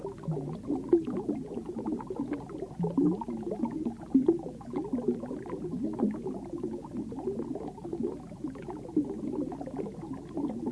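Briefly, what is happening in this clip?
Muffled underwater bubbling and gurgling, as picked up by a submerged camera: an irregular stream of small blips.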